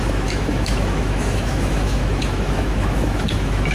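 Close-miked chewing of a mouthful of noodles: about six sharp, wet mouth clicks and smacks at irregular intervals, over a steady low hum.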